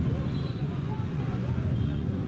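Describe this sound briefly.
Loud outdoor ambience of a crowd talking over road traffic, with short car horn toots.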